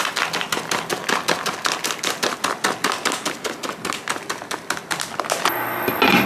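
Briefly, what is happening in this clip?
Shredded mozzarella shaken from a plastic bag onto a tortilla in a frying pan.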